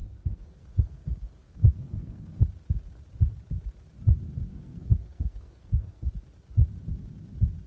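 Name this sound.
heartbeat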